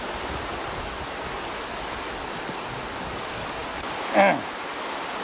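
Muddy floodwater rushing steadily down a flooded wash channel, an even rush of turbulent water. A brief spoken sound cuts in about four seconds in.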